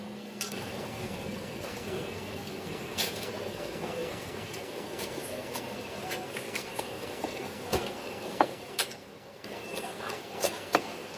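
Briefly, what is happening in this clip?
Meat cleaver chopping roast duck on a thick wooden chopping block: sharp knocks at irregular intervals, sometimes several in quick succession, over a steady background din.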